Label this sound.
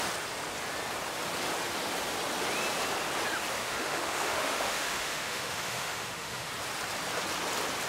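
ocean waves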